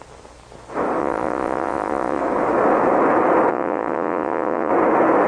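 Rocket motor of a NATIV test missile firing at launch: a dull, rushing noise starts suddenly about half a second in, swells over the next two seconds, then holds steady.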